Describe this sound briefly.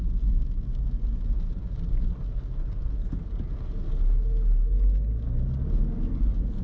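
Cabin noise of a 2010 Skoda Fabia II's 1.6 TDI four-cylinder diesel driving at city speed on wet streets: a steady low rumble of engine and tyres.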